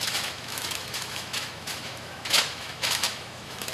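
Pink butcher paper crinkling and rustling as it is folded and pressed tight around a brisket, in uneven strokes with the loudest crinkle a little past halfway.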